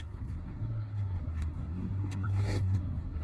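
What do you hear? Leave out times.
Close-up slurping and wet chewing of a dressed wakame seaweed salad.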